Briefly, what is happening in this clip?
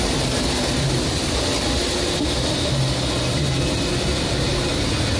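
Street traffic: a steady wash of road noise from passing cars and motorbikes, with faint engine hums coming and going.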